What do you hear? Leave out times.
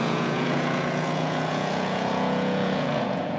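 An old Pontiac and a pickup truck launching side by side and accelerating hard down a drag strip, their engines at full throttle.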